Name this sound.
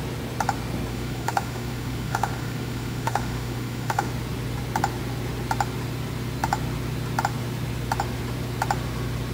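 computer mouse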